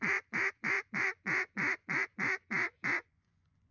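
Duck call blown in a steady string of about ten loud quacks, about three a second, each note dropping in pitch, then it stops. The call is being used to draw in ducks flying toward the decoys.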